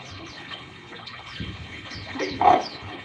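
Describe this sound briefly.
Young Nias hill myna calling.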